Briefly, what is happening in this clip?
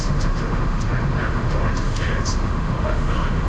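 Steady low rumble of tyres on a wet freeway, heard from inside a moving car, with muffled talk from a news broadcast playing over it.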